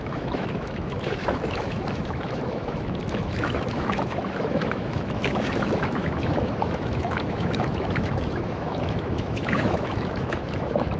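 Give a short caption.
Double-bladed kayak paddle dipping and pulling through sea water in repeated strokes, with splashing and water dripping off the blades.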